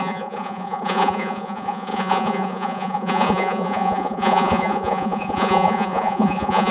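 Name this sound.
water pump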